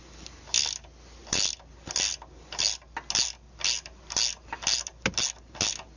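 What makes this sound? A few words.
ratchet wrench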